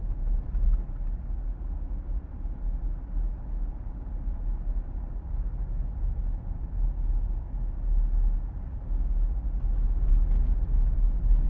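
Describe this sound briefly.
Car cabin noise while driving: a steady low rumble of tyres and engine on the road, with the air conditioning fan's hiss on top.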